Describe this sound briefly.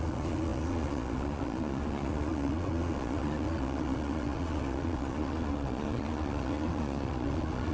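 Caterpillar 6015B hydraulic mining excavator's C27 diesel engine running steadily under load as it digs and swings.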